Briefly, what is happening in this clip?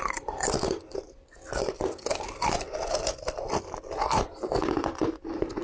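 A person biting into and crunching pieces of colored ice.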